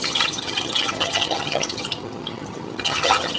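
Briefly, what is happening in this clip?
Tamarind water splashing and trickling as it is poured from one steel bowl into another, in two spells.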